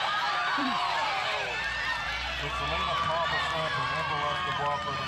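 Spectators yelling and cheering runners on during a women's 400 m race, many voices overlapping. One low voice calls out about once a second at the start.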